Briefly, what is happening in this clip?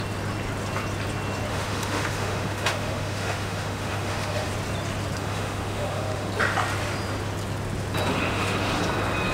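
Steady low hum of a boat's engine, with scattered light clicks and knocks over it.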